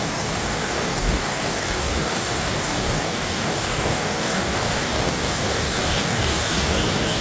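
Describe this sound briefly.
Heavy rain pouring down steadily, with water streaming off the roof edges.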